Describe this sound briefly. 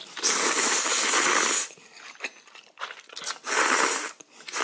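Noodles of spicy jjamppong being slurped and chewed.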